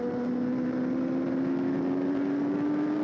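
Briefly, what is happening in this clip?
Suzuki GSX-R1000's inline-four engine running steadily at riding speed.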